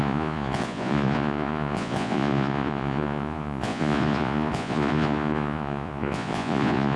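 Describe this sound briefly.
Fireworks display: aerial shells bursting in quick succession, dozens of sharp bangs each trailing off in a reverberant rumble, with no let-up.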